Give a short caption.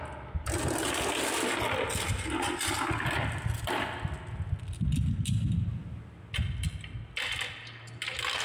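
Glass marbles rolling and clacking on wooden marble-run tracks, with a low rolling rumble and clicks as they drop and knock together.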